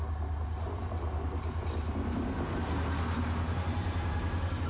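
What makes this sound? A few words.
train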